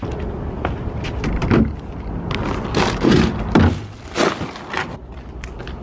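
Camera handling noise while walking: rustling with several knocks and thuds, the loudest about three and a half seconds in.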